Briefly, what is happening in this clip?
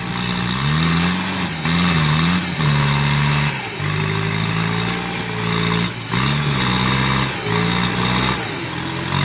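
Kubota tractor's diesel engine working under load as its front blade pushes brush. The engine note rises and falls again and again, with a few abrupt breaks.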